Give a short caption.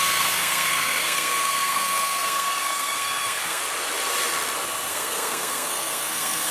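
Electric 700-size RC scale helicopter flying, its electric motor and gears giving a steady high whine over the rotor noise.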